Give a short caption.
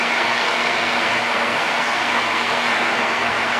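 Steady background hiss with a faint constant hum and no distinct events.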